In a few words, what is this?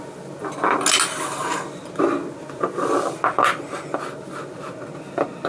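fishing reel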